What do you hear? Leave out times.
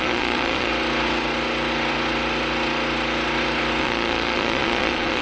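Pressure washer engine running steadily at one constant speed, with a steady hiss of spray from the rotary surface cleaner working the concrete.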